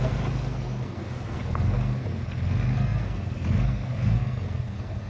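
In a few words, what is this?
diesel engine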